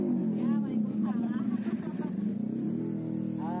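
A motor vehicle's engine running close by, its pitch dropping at the start, holding low, then rising again near the end.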